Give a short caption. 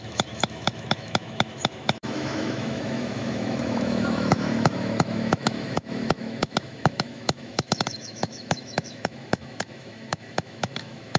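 Hand hammer striking a sickle blade held in tongs on a small steel anvil.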